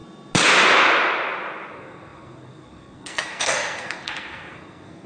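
A single small-bore .22 rifle shot about half a second in, ringing off the hall as it fades over about two seconds. A few seconds later comes a quick cluster of sharp clicks.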